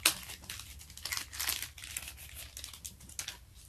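Plastic packaging rustling in a run of short, sharp crackles as a camera neck strap is pulled out of its wrapping inside a cardboard box.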